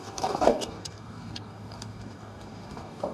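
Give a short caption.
Hand deburring of a cut copper refrigerant line.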